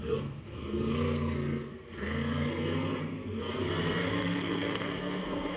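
Monster truck engine revving hard under throttle, easing off briefly about two seconds in, then coming back on and held at high revs.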